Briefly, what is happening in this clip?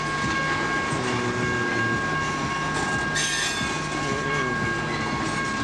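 CSX freight train rolling through the grade crossing.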